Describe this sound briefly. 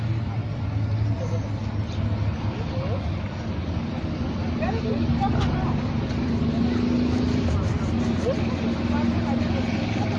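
A motor vehicle's engine running close by.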